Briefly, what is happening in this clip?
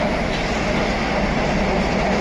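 Running noise inside a Meijō Line 2000 series subway car underway between stations: a steady rumble of wheels and running gear.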